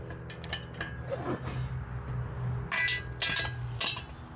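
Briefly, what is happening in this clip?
Hydraulic ram of a folding engine hoist being pumped with its steel handle, raising the boom: metal scrapes and clinks.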